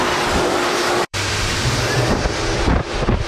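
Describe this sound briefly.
High-velocity dog dryers blowing air through a Newfoundland's thick coat: a steady rushing of air over a constant motor hum.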